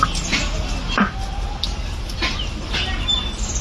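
A single sharp knock about a second in, with faint bird chirps.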